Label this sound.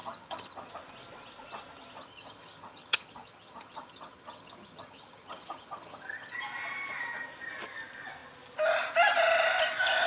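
rooster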